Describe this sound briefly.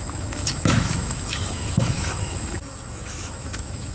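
People eating crispy fried chicken and fried rice with their fingers: chewing and mouth smacks, with a few sharp clicks scattered through.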